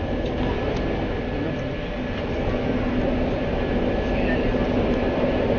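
Madrid Metro Line 5 CAF train running between stations, heard from inside the carriage: a steady rumble of wheels on rail with a steady motor hum and a thin high tone, growing a little louder about two and a half seconds in.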